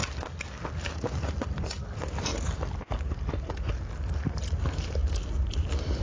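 Sticky crackles and small clicks of thin plastic food gloves handling and pulling apart a glazed roasted chicken wing, over a steady low hum.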